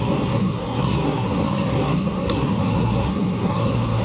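A mini Massey Ferguson 385-style tractor's engine running hard while hitched to a heavily loaded sugarcane trolley. Its pitch sags and picks back up about once a second, as it labours against the load.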